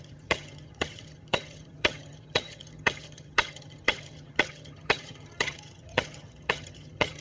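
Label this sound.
knife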